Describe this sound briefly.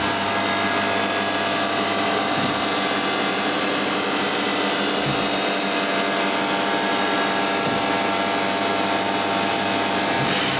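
Matsuura RA-1 CNC vertical machining center running: a steady whine of several tones over an even hiss, with a few faint knocks now and then.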